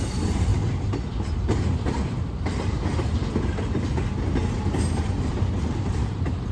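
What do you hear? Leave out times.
Double-stack container cars of a freight train rolling past, a steady low rumble with the wheels clicking over the rail joints. A few brief high-pitched wheel squeals rise over it.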